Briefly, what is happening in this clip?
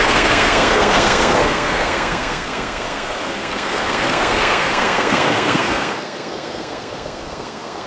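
Ocean surf: waves breaking and washing up the shore in repeated swells.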